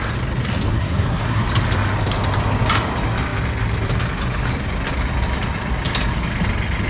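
Overhead sectional garage door closing: a steady mechanical running hum as it rolls down its tracks, with a few light clicks.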